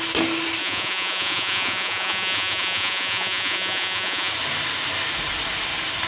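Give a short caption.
Pork chops sizzling in a stainless steel wok while a metal spatula turns them over.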